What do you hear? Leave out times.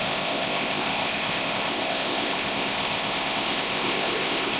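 Analog Märklin H0 model locomotive motors whirring steadily as trains run on the layout.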